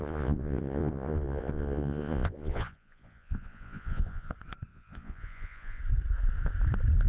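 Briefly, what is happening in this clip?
Water rushing and splashing around someone riding down a water slide, muffled through a GoPro's waterproof housing.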